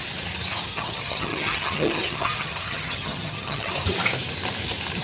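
Beaten egg and bread slices sizzling in butter in a frying pan, a steady hiss.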